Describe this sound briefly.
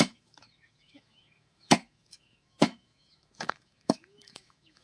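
Heavy cleaver chopping a whole country chicken into pieces on a wooden tree-stump block.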